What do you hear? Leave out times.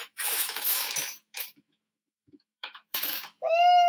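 Loose plastic LEGO bricks clicking and rattling as a hand rummages through a pile of pieces on a wooden table.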